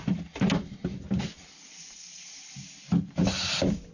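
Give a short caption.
Irregular knocks, clunks and clatter of hand tools and parts being handled while work starts on a boat's engine, which is now switched off.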